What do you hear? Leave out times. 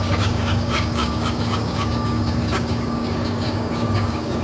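Outdoor swamp ambience: many short bird calls and clicks in quick succession over a steady low hum.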